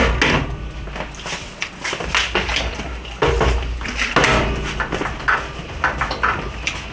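Plastic bottle being flipped and landing on a glass tabletop: a string of sharp, irregular knocks and thuds.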